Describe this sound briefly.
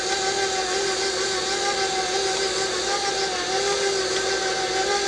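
KitchenAid Professional 5 Plus stand mixer running steadily on low speed, its motor giving a constant, slightly wavering hum as the flat beater churns chocolate cake batter in the steel bowl.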